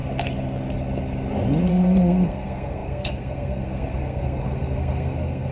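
Electric tram running with a steady low hum. About two seconds in, its motor note rises in pitch and then holds briefly. Two sharp clicks come, one early and one about three seconds in.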